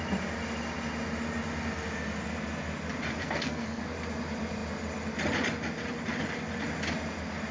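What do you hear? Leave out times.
Hyundai 215L Smart Plus crawler excavator working: its diesel engine runs steadily under hydraulic load with a low rumble and a steady hum, while occasional sharp metallic clanks come from the bucket and boom as it digs and loads a dump truck.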